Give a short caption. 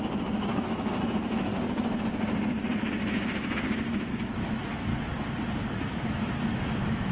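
LNER K4 three-cylinder steam locomotive with a train of goods wagons.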